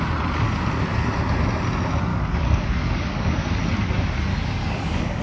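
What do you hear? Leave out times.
Road traffic noise from cars on the street alongside.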